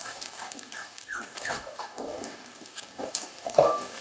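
Young puppies whining and yelping in short, high, falling cries, the loudest a sharp yelp near the end, with rustling and scuffling as they crawl through a fabric play tunnel.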